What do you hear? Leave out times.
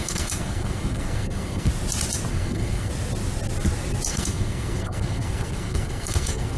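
Computer keyboard keys being pressed.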